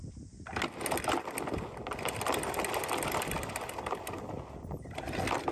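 Maxwell RC10 electric anchor windlass running, hauling chain so that the links clatter and clank over the gypsy; it starts suddenly and runs steadily with many sharp metallic clicks. It is working again after a new chain stripper was fitted.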